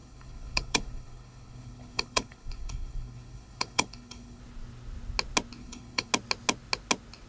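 Computer mouse clicks and a few keyboard keystrokes: sharp single clicks, often in quick pairs, with a rapid run of them in the second half. A faint steady hum lies underneath.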